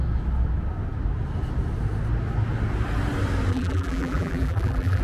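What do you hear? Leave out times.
City street traffic: a steady rumble of cars.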